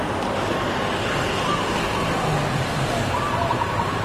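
Steady hum of road traffic, with no one speaking.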